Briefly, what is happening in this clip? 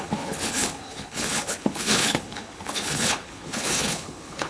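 Fingernails picking and scratching at the pull-tab tear strip of a cardboard shipping box, with irregular short scrapes and clicks as the strip is worked loose and peeled along the box edge.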